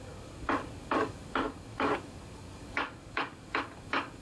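Kitchen knife chopping a tomato on a wooden cutting board: sharp knocks of the blade against the board, four strokes, a short pause about halfway, then five more at about two to three a second.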